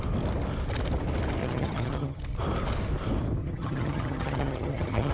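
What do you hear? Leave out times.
Wind rushing across a helmet camera's microphone, with a steady low rumble, as a mountain bike rolls fast down a dry dirt trail. It dips briefly a few times as the riding eases.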